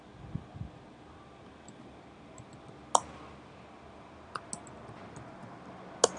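A handful of short, sharp, scattered computer mouse and keyboard clicks over near silence, the loudest a little over two and a half seconds in.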